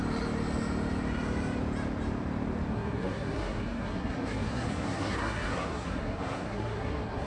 Erchong Floodway, Sanzhong District, New Taipei City - Traffic noise
Traffic noise, Remote control car, Zoom H4n+Rode NT4
12 February 2012, 16:46